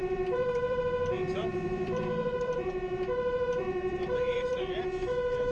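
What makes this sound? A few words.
siren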